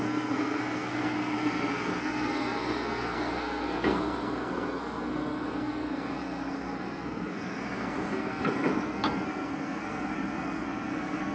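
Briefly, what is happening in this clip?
Cat 312BL hydraulic excavator's diesel engine running steadily. A few sharp knocks sound over it.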